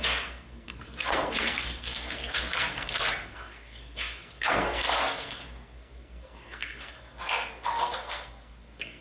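Irregular short scuffles and light taps, coming in a few clusters, as cats paw at a barred window and a bird moves about at it.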